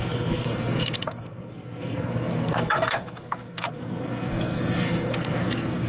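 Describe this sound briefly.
Cordless driver with a nut-driver bit fastening screws into a sheet-metal control box. First come scattered small clicks of handling.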